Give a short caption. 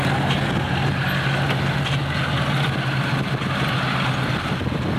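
Vehicle engines running with a steady low drone under a hiss of wind and road noise.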